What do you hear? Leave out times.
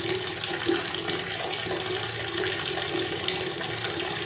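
Tap water pouring in a steady stream into a plastic bucket partly full of water, splashing into the churning surface.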